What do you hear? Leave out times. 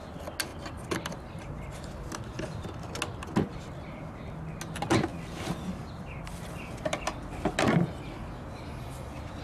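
Metal latches and hasps of a wooden ammunition crate clinking as they are undone, and the wooden lid knocking as it is opened: a string of scattered clicks and knocks.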